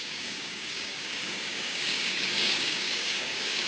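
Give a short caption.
Heavy downburst rain and gusting wind rushing against a window pane in swelling waves.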